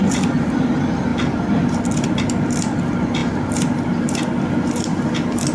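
Small kitchen knife cutting green chilli and other vegetables held in the hand: faint, crisp little snips, roughly one or two a second, over a low steady hum.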